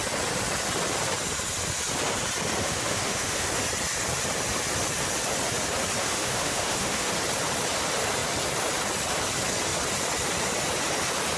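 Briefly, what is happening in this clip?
Portable CNC plasma cutter's torch cutting through metal plate: a loud, steady hiss from the plasma arc and gas jet.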